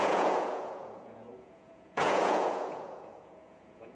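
Two handgun shots about two seconds apart, one near the start and one about halfway through, each with a long echoing decay in an indoor shooting range.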